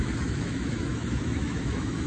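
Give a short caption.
Small waves washing over the boulders below a concrete seawall: a steady rushing noise with a heavy low rumble.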